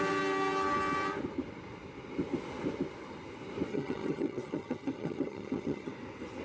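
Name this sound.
train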